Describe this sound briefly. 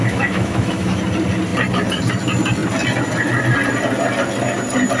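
Meat grinder running steadily, a low mechanical hum with a continuous grinding crackle and rattle as it minces squishy toy balls.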